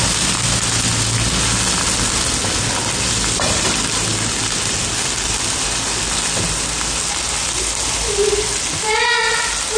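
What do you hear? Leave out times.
Sliced onions and garlic frying in hot olive oil in a nonstick pan, with a steady sizzle, while a wooden spoon stirs them and now and then knocks against the pan.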